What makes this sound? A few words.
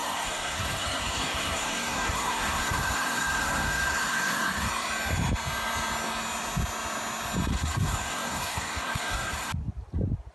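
heat gun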